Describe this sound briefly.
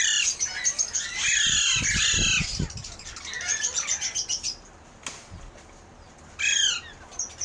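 A flock of Alexandrine parakeets calling: clusters of short, harsh, repeated squawks that come and go throughout.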